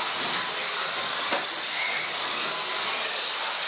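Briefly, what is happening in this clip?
Several electric radio-controlled off-road cars racing on a carpet track: a steady high whine and hiss of motors and tyres.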